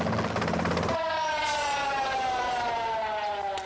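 A vehicle engine drones with a rapid even pulsing and cuts off about a second in. A police siren then sounds, its pitch falling slowly and steadily.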